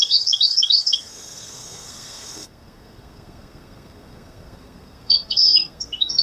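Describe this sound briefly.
European goldfinch singing.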